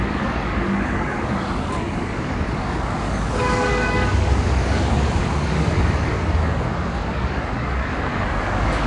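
City road traffic, cars passing steadily on a multi-lane street. One vehicle rumbles past louder about halfway through. A short car horn toot sounds about three and a half seconds in.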